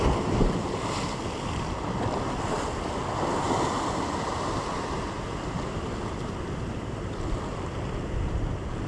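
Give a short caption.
Wind on the microphone over the wash of sea waves on a rock shoreline.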